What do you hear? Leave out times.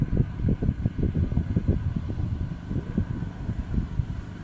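Wind buffeting the phone's microphone.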